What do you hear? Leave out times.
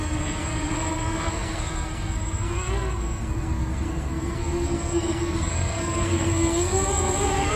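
Quadcopter's electric motors and propellers buzzing overhead on a 4S battery. The pitch swings up and down with the throttle as the pilot tries to hold altitude.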